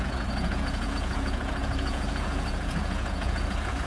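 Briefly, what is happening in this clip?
Hoa Mai light dump truck's diesel engine running steadily with its bed raised to dump sand.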